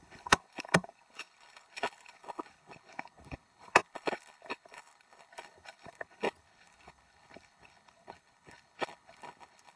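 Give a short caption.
Scattered light clicks and knocks from handling gear close to the microphone.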